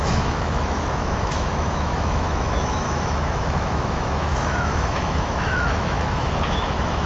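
Steady outdoor background rumble and hiss, with a few faint short bird calls.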